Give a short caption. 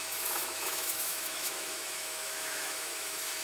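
Wet sandpaper rubbed by hand over primer on a metal trunk lid, a rapid scratchy rubbing.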